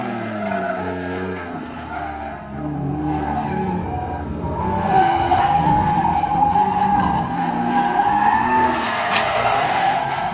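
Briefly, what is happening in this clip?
Drift cars sliding sideways.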